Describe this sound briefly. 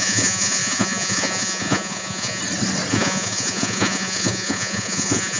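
Steam-hauled passenger train pulling out past close by.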